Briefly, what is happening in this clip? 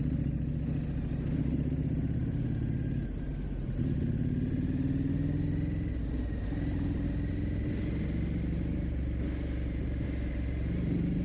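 Triumph Scrambler 900's parallel-twin engine running steadily at cruising speed, its pitch rising and falling gently as the throttle is rolled on and off.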